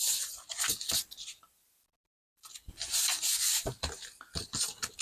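Hands rubbing and pressing a stamped card panel down onto black card stock, with faint paper scraping and a few light taps. There is a short pause near the middle.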